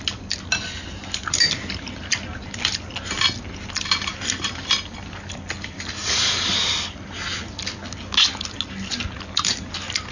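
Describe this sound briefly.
Someone eating cooked clams from a stainless steel bowl: irregular sharp clicks and clatter of clam shells and chopsticks against each other and the bowl, with chewing.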